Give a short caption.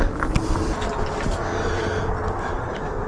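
Footsteps on a dirt and gravel trail, short irregular scuffs and crunches, over a steady low rumble of wind on the microphone.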